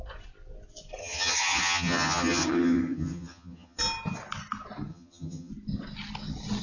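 Soft rustling and shuffling, then a single sharp clink about three and a half seconds in that rings briefly.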